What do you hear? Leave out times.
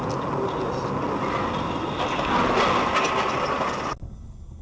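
Dashcam audio of a road crash.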